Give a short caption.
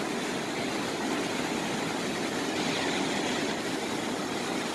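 A bridge waterfall: a heavy sheet of water pouring from the bridge and splashing into the canal below, heard as a steady rushing noise.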